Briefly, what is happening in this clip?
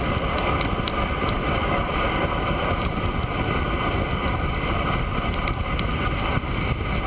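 Steady rush of wind and tyre noise on a handlebar-mounted camera of a road bike riding at speed.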